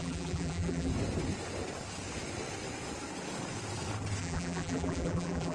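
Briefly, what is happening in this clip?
Snowmobile, a Ski-Doo Expedition with the Rotax 900 ACE three-cylinder four-stroke, running steadily while riding across snow, with a constant low engine hum under the rush of travel.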